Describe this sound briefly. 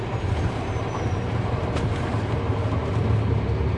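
A transit bus's Cummins ISL9 inline-six diesel, driving through a ZF Ecomat 6HP594 automatic transmission, running with a steady low drone.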